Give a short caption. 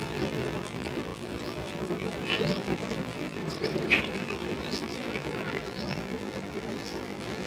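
Close-miked eating sounds: chewing raw red tilapia, with kitchen scissors snipping slices from the fish and food being handled, scattered with short clicks.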